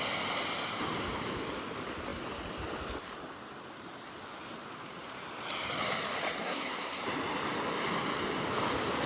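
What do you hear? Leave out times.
Small surf breaking and washing up a sandy beach, with waves of 1 to 2 feet.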